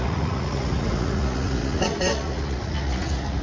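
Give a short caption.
Heavy trucks' diesel engines rumbling as they roll slowly past.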